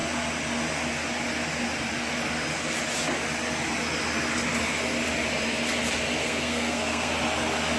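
Desktop diode laser engraver running as it burns a photo into a wood block: a steady whirring hum from its cooling fan and stepper-motor drive, with a few faint ticks near the middle.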